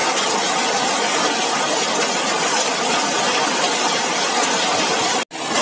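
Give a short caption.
Heavy rain falling on a zinc roof: a dense, steady patter.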